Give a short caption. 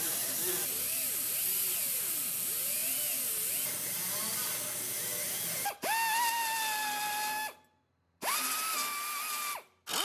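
Pneumatic die grinder with a small sanding disc grinding down weld beads on sheet steel.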